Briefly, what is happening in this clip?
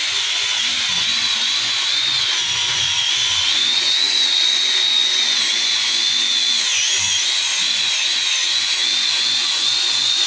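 Pneumatic orbital sander running steadily over a bare natural-wood slab tabletop, giving a high, slightly wavering whine with a constant hiss.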